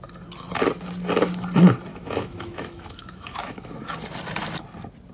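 A mouthful of crunchy snack mix (Gardetto's pretzels and rye chips) being chewed, with a run of sharp crunches about every half second.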